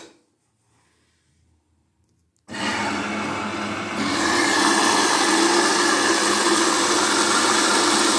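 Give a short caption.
Indesit front-loading washing machine filling with water: after two faint clicks.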